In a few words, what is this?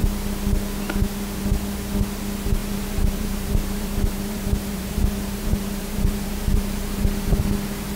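hum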